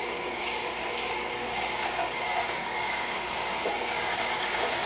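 Stand mixer motor running steadily, driving its food-grinder attachment as bell pepper is pushed down into the hopper and ground, with a few faint knocks.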